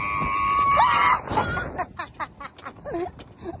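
A person's high-pitched held squeal, about a second and a half long, bending upward as it ends. It is followed by scattered clicks and a couple of brief vocal sounds.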